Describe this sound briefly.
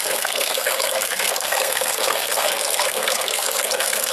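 Small decorative garden fountain running on its electric pump: a thin stream of water pouring steadily from the spout and splashing into the basin.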